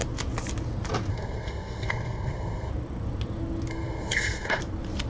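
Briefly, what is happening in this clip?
Trading cards being handled on a table: light rustles and small clicks.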